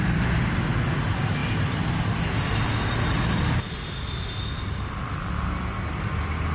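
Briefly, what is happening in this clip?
Street traffic running steadily, with short car-horn toots.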